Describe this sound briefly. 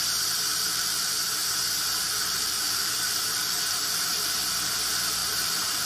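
Instant Pot electric pressure cooker venting steam through its release valve and a diverter fitted on it in a manual quick release of pressure after cooking.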